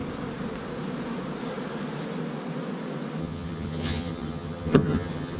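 Many honey bees buzzing steadily around an opened hive, stirred up and defensive. About four and a half seconds in, a low rumble and a few knocks join in as the hive box is handled.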